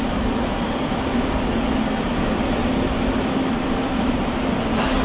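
Train at a station platform: steady noise with a constant low hum running underneath.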